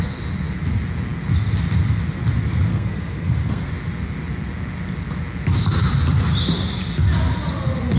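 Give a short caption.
Volleyballs being served and passed.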